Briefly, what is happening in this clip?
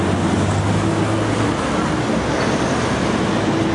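Steady city road traffic: the engines of passing cars and taxis running, one after another.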